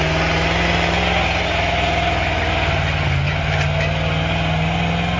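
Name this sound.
truck engine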